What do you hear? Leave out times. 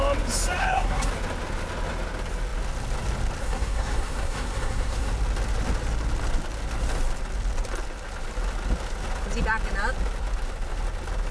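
Heavy rain beating on a pickup truck's roof and windshield, heard from inside the cab over the steady low rumble of the truck's engine running.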